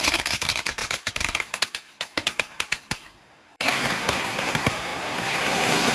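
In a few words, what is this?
firecrackers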